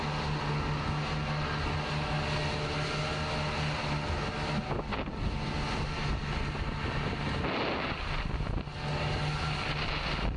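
Motorboat under way: its engine runs with a steady low hum, mixed with wind buffeting the microphone and water rushing along the hull. A gust of wind noise swells about seven and a half seconds in.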